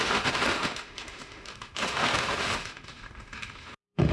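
Plastic zipper bag rustling and crinkling as fish fillets are shaken in seasoned flour, in two bouts of shaking. Near the end, after a brief dropout, there is one sharp knock.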